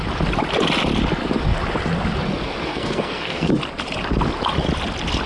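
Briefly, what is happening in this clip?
Sea water sloshing and splashing in uneven surges, with wind buffeting the microphone and a few sharp knocks.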